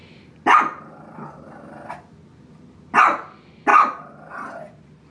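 Small shih tzu barking: three sharp barks, about a second in, then about three seconds in and again just under a second later.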